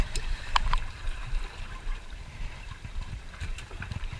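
Water slapping and gurgling against the hull of a small fishing boat, under a low uneven rumble, with a few sharp clicks in the first second and one more near the end.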